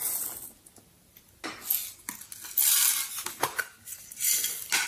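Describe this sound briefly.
Small plastic novelty containers handled and pulled open by hand: intermittent clicks, crackles and plastic scrapes in short bursts with quiet gaps between.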